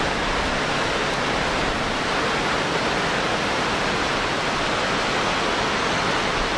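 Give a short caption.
Waterfall: a river rushing over wide stepped rock ledges, a steady, even rush of water.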